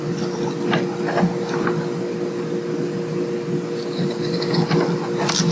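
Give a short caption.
Nylon cable tie being threaded and pulled tight around a bundle of radio wiring-harness wires.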